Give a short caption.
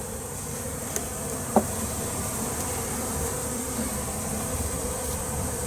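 Honeybees buzzing in a steady hum around an opened nuc box as its comb frames are lifted out for inspection.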